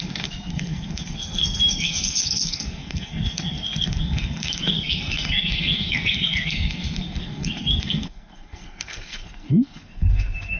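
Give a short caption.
Campfire of sticks crackling and popping with sharp snaps.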